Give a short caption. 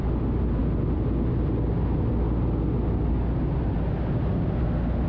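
Cabin noise inside a PBY-5A Canso flying boat in flight: its two Pratt & Whitney R-1830 Twin Wasp radial engines and propellers make a loud, steady drone under a constant rush of air.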